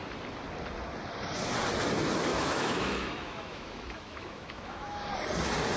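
Black Sea surf breaking and washing up the sand shore, swelling and fading twice about four seconds apart.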